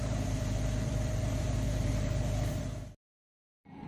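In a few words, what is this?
vehicle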